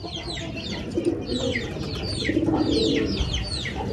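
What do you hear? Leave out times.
Pigeons cooing in a loft, under a dense, continuous chorus of quick, high, falling chirps from many birds.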